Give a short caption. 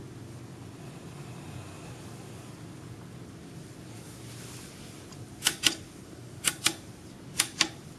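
Small tactile pushbuttons on a 4x4 keypad being pressed, entering the digits of a lock code: sharp clicks in irregular runs, many in close pairs of press and release, over a steady low hum.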